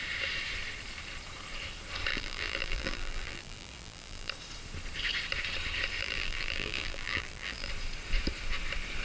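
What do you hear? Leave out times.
Skis scraping and hissing over packed, chopped-up piste snow through a run of turns, with scattered clicks.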